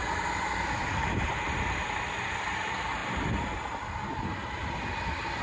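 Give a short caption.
Steady vehicle noise.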